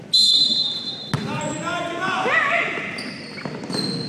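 Referee's whistle blown once, a loud shrill blast of about a second, followed by a single sharp thud, then voices of players and spectators in the gym.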